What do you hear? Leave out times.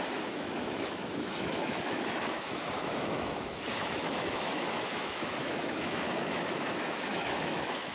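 Small waves breaking and washing up a sand beach at the water's edge.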